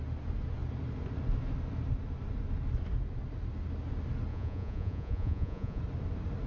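Engine and road noise from inside a moving vehicle: a steady low rumble.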